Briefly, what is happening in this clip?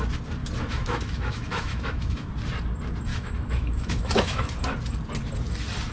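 Belgian Malinois panting quickly and steadily.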